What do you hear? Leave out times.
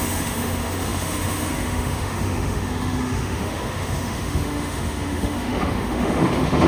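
Komatsu PC450LC hydraulic excavator's diesel engine running steadily under load while it digs and loads blasted rock into a dump truck.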